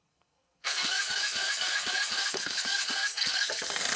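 A Chinese 125cc single-cylinder ATV engine, rebuilt with a new head and retimed valves, fires up on a test run about a second in. It then runs loudly with a quick, regular train of firing pulses.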